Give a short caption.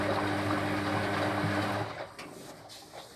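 Hotpoint WF250 front-loading washing machine tumbling its wet load in the rinse, with the motor humming and water sloshing in the drum.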